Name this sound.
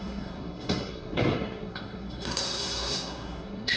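welding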